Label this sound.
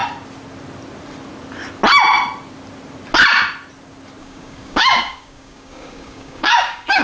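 dog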